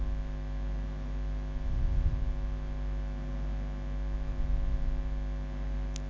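Steady electrical mains hum with faint hiss on the recording, and a brief faint click near the end.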